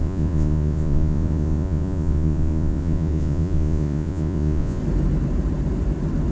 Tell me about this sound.
Soundscapes > Indoors
VEHInt-Samsung Galaxy Smartphone, CU Truck, Driving, Speeding Nicholas Judy TDC
A truck driving and speeding. Interior perspective
drive, interior, truck, Phone-recording, speed